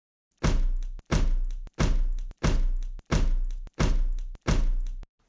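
A series of eight heavy, deep thuds, about one and a half a second, each booming briefly and then cut off abruptly. The last comes after a slightly longer pause and is the loudest.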